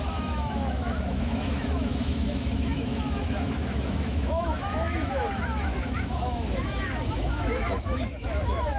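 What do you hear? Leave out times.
Flash-flood effect: a large torrent of water rushing and splashing down a sloped street, a steady heavy rush with a low rumble underneath. Tram passengers call out excitedly over it in short bursts.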